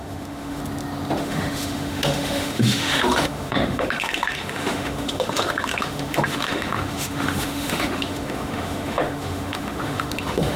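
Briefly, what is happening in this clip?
A wooden spatula scraping and tapping in a glass bowl as dry ingredients are mixed and liquid is stirred in.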